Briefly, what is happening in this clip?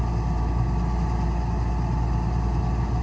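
Heavy diesel construction machinery running steadily with a low, even engine drone.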